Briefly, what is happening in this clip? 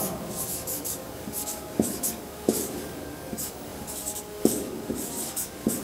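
Marker pen writing on a whiteboard.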